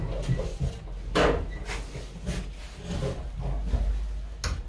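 Knocks and clatters of household things being handled and set down, the loudest a sharp knock about one and a half seconds in and another near the end, over a low rumble.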